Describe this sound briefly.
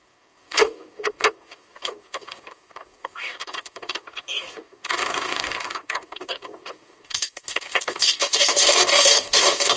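Aluminium ladder being handled and slid against wooden wall framing: scattered knocks and clicks.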